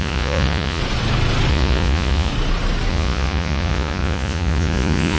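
Street traffic heard from a moving cycle rickshaw: a car and motorbikes passing close by over a steady, heavy low rumble of road and wind noise.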